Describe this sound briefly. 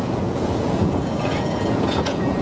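Narrow-gauge railway train running: a steady, loud noise with scattered sharp clicks.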